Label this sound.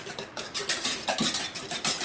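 whisk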